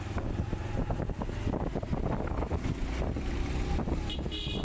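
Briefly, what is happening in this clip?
A two-wheeler's engine running while riding through a street, with a steady low rumble of wind on the microphone.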